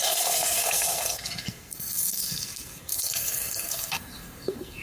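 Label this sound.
pouring liquid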